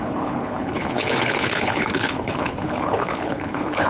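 Rolling suitcase wheels rattling over tiled paving, louder in the middle of the stretch.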